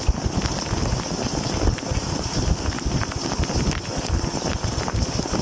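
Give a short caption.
A running dishwasher's wash water spraying over the racks and splashing onto the camera, heard from inside the machine: a steady churning splash with a heavy low rumble and a hiss above it.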